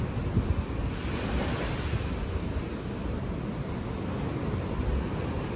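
Ocean surf breaking over rocks and white water rushing across the rocky shore, a continuous churning wash with deep low rumbles. A wave washes in with a louder, brighter hiss about a half to one and a half seconds in.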